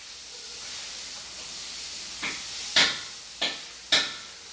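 A steady hiss, then four short, sharp knocks in the second half, about half a second apart: the first is soft, and the second and last are the loudest.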